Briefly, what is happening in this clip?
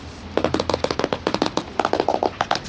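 Hands handling Apple Watch packaging.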